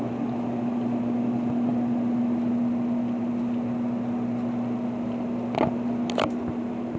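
Steady low electrical hum with a fan-like hiss, like a running appliance or fan in the room. Two sharp clicks come close together about five and a half seconds in.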